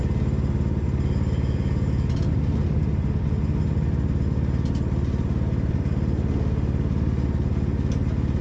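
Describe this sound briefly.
Woodland Mills portable bandsaw mill's engine running steadily at idle.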